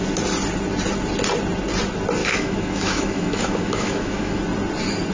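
Wooden spoon stirring dry cake flour mix in a ceramic plate: soft scraping through the flour with scattered light clicks of the spoon against the plate.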